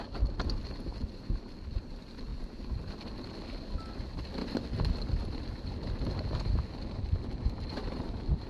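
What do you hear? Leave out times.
Hardtail mountain bike rolling fast down a dirt trail covered in dry leaves.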